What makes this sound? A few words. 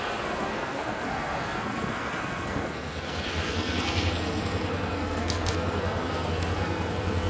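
diesel locomotive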